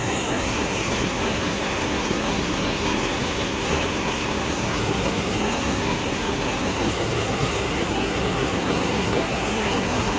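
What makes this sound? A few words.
river rapids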